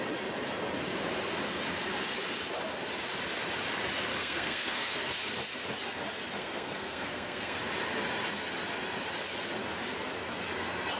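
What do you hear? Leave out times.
Freight cars of a passing train rolling by close at hand, steel wheels clattering over the rail joints in a loud, steady rumble.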